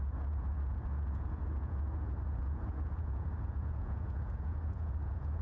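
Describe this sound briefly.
Wind buffeting an outdoor microphone: a loud, steady low rumble with a rushing hiss above it.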